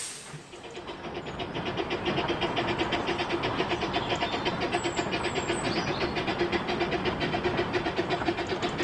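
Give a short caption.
Miniature steam locomotive hissing steam.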